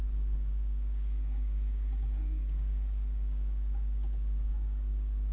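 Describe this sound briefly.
Steady electrical mains hum.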